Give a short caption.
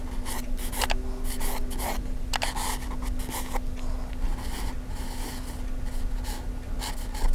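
Pencil sketching on paper: many short, quick scratching strokes, over a steady low hum.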